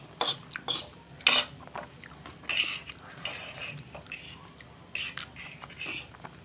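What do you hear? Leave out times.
Metal fork clicking and scraping against a plate as instant noodles are gathered up, in quick, irregular taps with a couple of brief squeaky scrapes.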